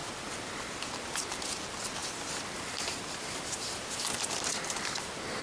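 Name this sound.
newspaper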